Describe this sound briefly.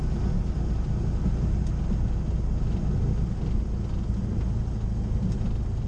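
Cessna 172's piston engine and propeller running at low power, heard inside the cabin through the landing roll-out, with steady rumble from the wheels on the runway.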